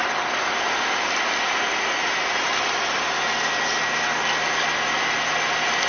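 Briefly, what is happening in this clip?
Distant freight-train diesel locomotives drifting slowly in toward a stop signal, heard as a faint low running sound under a steady hiss.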